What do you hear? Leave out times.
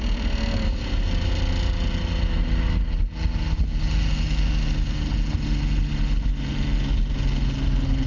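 1995 BMW E36 M3's straight-six running steadily, heard right at the twin tailpipes through the stock muffler with its packing taken out and the catalytic converter and resonator removed. The pitch drifts gently up and down a few times.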